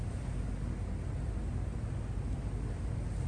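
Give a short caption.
Passenger ferry's engine running with a steady low drone, heard from the open deck, with wind noise on the microphone.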